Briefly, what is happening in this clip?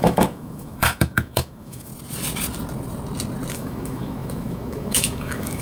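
Sharp clicks and knocks as eggs are handled and cracked over a stainless steel mixing bowl.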